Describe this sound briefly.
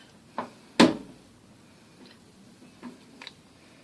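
Scattered clicks, taps and light scrapes of a screwdriver and a graphics card being handled on a desk.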